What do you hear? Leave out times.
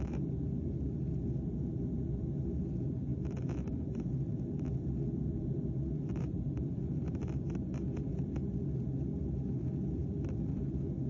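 Loud, steady low rumble of a moving vehicle heard from inside.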